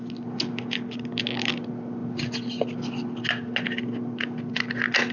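Soft, scattered plastic clicks and taps of a 3.75-inch action figure being handled and fitted into a toy escape pod, the sharpest click about four and a half seconds in, over a faint steady hum.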